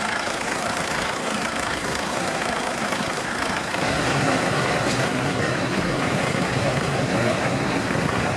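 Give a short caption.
Vintage tractor engine running steadily while pulling a plough through stubble.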